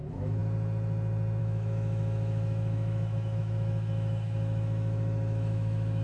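Wheeled excavator's diesel engine running close by. About half a second in it revs up and then holds a steady, higher speed to work the hydraulic arm for a lift.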